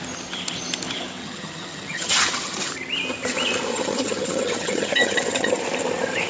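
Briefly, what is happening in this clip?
Vacuum filtration rig running: a low steady hum under scattered short chirps and gurgles.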